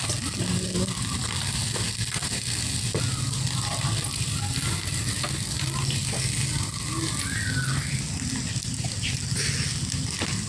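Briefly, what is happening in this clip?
Whole fish grilling on a wire grate over charcoal.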